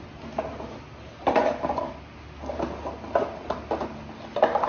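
A dog rolling and scuffling on a tiled floor: irregular bursts of scraping and knocking. The loudest bursts come about one and a half seconds in and again near the end.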